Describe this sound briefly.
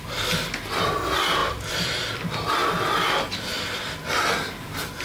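A man breathing hard through a set of kettlebell swings.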